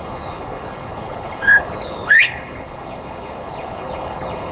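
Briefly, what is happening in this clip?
Male northern bobwhite whistling its "bob-white" call, which the uploader takes for a mating call.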